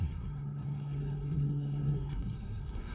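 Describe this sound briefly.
Knocks and clicks of handling as pliers work a hook out of a bass's mouth, over a steady low hum.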